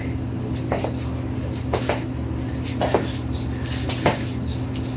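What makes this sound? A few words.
footsteps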